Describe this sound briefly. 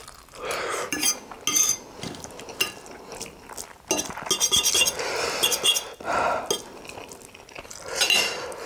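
Close-miked eating sounds.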